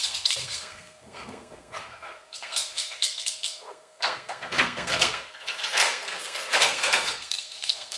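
A bunch of keys jingling as they are taken out, then a key working the front door lock and the door opening: a run of metallic clicks and rattles with a few duller knocks.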